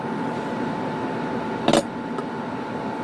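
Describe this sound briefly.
Steady background hum with a thin steady tone, broken by three sharp clicks.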